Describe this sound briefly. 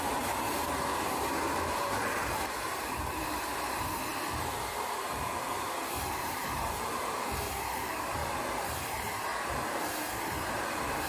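A small corded handheld fan-motor appliance running steadily with a rushing of air as it is worked over an upholstered armchair.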